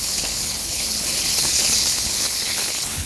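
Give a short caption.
Wagyu ribeye sizzling on a hot Himalayan salt block, just flipped with tongs so the raw side meets the block; a steady hiss.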